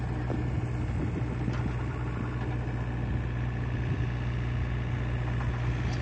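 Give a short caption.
Mahindra 475 DI tractor's diesel engine running unevenly at low revs.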